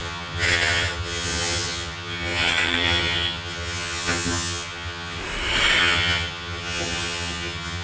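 A woman breathing audibly in slow, hissing breaths, one about every two to three seconds, as she moves through a yoga vinyasa, with a single soft tap about halfway through.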